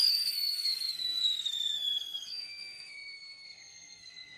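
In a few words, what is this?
ringing tone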